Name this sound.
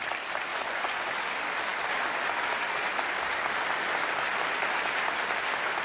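audience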